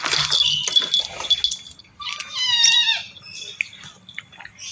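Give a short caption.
A kitten mewing in several short calls, some dropping in pitch, while it play-fights with a baby otter. Short scratching and clicking noises from the scuffle come between the calls.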